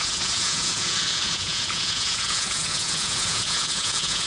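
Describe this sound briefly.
Snowboard riding down a groomed slope: a steady hiss of the board sliding and carving over the snow, mixed with air rushing past the pole-mounted camera's microphone.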